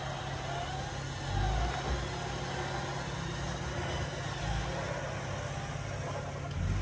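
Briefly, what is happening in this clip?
Electric winch whining as it pulls a Ford Bronco Sport straight up out of a rocky rut, over the steady hum of an idling engine.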